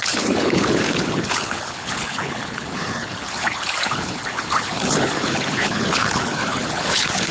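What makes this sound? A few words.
waves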